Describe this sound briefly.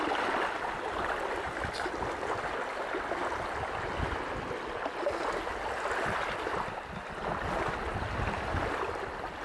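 Small waves lapping and washing on a sandy beach at the water's edge.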